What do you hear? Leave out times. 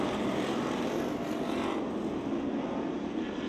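A pack of dirt-track street stock cars racing, their engines running together as one steady drone.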